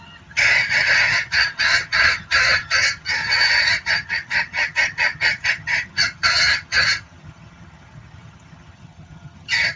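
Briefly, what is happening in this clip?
Junglefowl calling.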